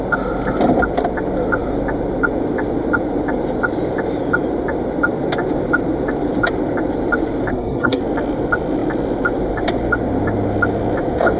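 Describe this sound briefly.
A car driving slowly, heard from inside the cabin: a steady engine and tyre rumble.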